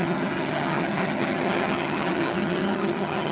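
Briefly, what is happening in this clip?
A pack of demo race cars running together at speed around an oval track, many engines blending into one loud, steady drone.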